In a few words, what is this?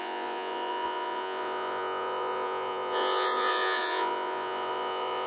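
bench grinder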